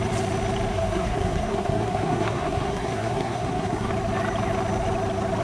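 Outboard motor of an inflatable boat running steadily, an even engine hum with no change in speed.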